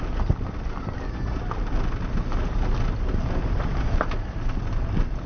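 Wind buffeting the microphone, a heavy low rumble, with scattered knocks from the camera being handled.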